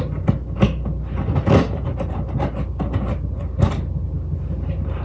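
Cardboard shipping box being cut open with a knife: scattered clicks, scrapes and knocks of the blade and box being handled, the loudest a little under two seconds in.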